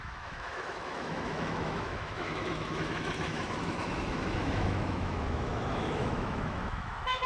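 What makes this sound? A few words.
road traffic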